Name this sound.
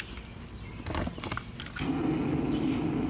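lighter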